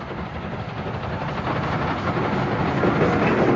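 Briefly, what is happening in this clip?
Steam locomotive working a train towards the listener, its exhaust and rumble growing steadily louder.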